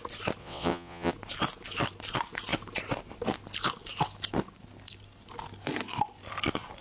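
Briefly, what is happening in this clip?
A person biting and chewing chunks of white crushed ice close to a clip-on microphone.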